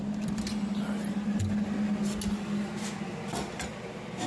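Light metal clicks and knocks as a steel tube is handled and set into its sleeve on a welded steel base plate, over a steady low hum that stops about three seconds in. One sharper knock comes about three and a half seconds in.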